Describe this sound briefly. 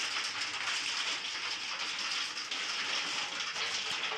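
Heavy hail falling with rain: a loud, steady hiss full of dense ticking from many hailstones striking.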